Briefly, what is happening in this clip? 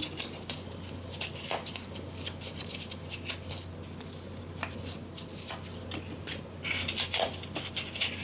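Molded paper-pulp egg cartons being torn apart by hand: a long run of short rips and crackles.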